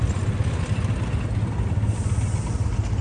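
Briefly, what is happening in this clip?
Road traffic noise: motor vehicles running steadily past, mostly low-pitched and without a break.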